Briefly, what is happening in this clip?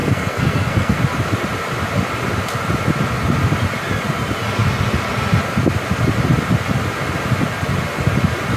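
Steady whir of a room fan running.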